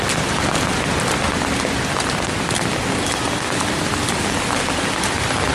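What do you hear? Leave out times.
Rain falling on wet stone paving: a steady hiss scattered with many small ticks of drops.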